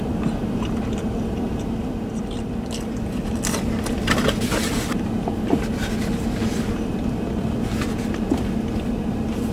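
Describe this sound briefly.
Close-up chewing and biting of thin-crust pizza.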